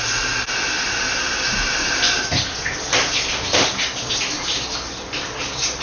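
Shower running behind a curtain, a steady hiss of falling water, with a few short knocks in the second half.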